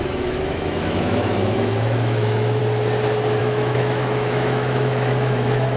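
School-bus engines running hard in a demolition derby, a mass of engine noise with a steady low note that settles in about one and a half seconds in.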